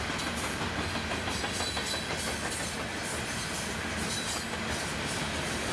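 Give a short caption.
Loaded covered hopper cars of a heavy potash freight train rolling past at close range: a steady, loud rumble and rattle of wheels and cars on the rails, with now and then a faint high-pitched wheel squeal.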